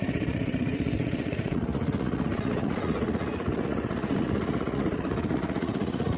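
Engine of a small wooden passenger boat running steadily under way, with a rapid, even chugging pulse.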